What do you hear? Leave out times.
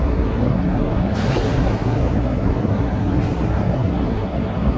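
Steady low rumble of city street traffic.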